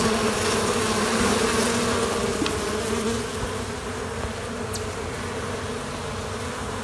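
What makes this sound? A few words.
honeybee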